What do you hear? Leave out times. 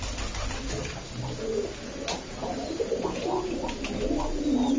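Low, wavering cooing calls repeating again and again.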